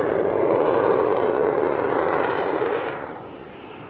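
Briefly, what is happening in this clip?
Jet noise from an F-35A's single Pratt & Whitney F135 turbofan during a fly-by, a loud rushing roar whose tone sweeps up and down as the jet passes.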